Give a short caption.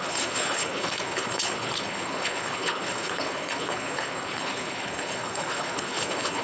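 A person eating rice and greens with his fingers, close to a lapel microphone.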